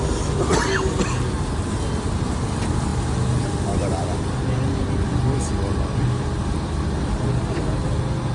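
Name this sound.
boat engine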